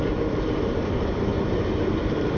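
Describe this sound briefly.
Grimme Varitron 270 self-propelled potato harvester working in the field: its engine hum runs steadily under a dense mechanical noise.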